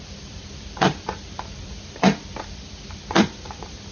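Four sharp plastic clicks about a second apart, each followed by a fainter click, from an N-gauge model train set being handled and set on its track.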